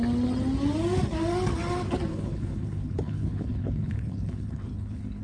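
Audi V8 engine revved up, its pitch rising over about two seconds, then dropping back to a steady, deep idle with a few short pops.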